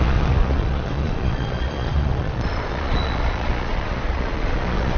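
Busy city-street traffic noise with a double-decker bus running close by, over a low, fluttering rumble of wind on the microphone.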